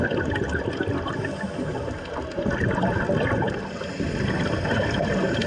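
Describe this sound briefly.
Scuba regulator exhaust bubbles heard underwater.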